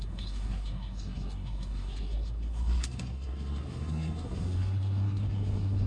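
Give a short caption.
Pickup truck's engine and road noise heard inside the cab while driving: a steady low rumble.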